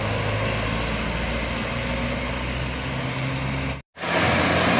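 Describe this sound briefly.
Heavy trucks driving past close by one after another, including a fuel tanker truck and a cargo truck.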